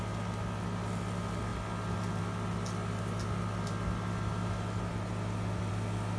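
A steady low machine hum with a thin steady whine above it, and a few faint light clicks.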